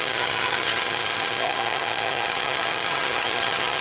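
Steady electrical hum over a faint hiss, with a few faint clicks.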